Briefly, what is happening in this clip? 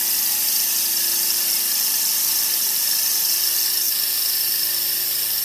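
CNC milling machine cutting metal: a steady high-pitched squeal of the spindle and cutter over a motor hum that shifts pitch in steps as the machine moves.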